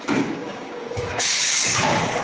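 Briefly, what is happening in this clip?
Concrete block production line running: the gantry stacker's gripper moving down over a stack of production boards, with steady machine noise and a faint steady hum.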